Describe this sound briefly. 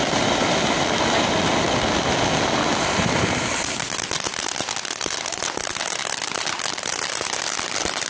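Consumer ground fountain firework hissing as it sprays sparks.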